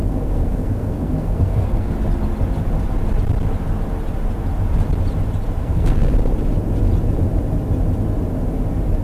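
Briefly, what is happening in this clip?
Road and engine noise inside the cab of a 16-foot moving van cruising on the highway: a steady low rumble, with a couple of faint clicks.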